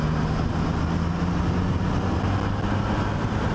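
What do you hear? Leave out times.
Yamaha XSR900's three-cylinder engine running under way, its note gliding up in pitch several times as it pulls through the gears, with wind rush over the bike-mounted microphone.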